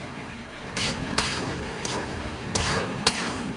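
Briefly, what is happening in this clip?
Flat metal spatula stirring chicken and gongura leaves in a kadai: irregular scrapes and knocks of the spatula against the pan over a steady low sizzle of frying.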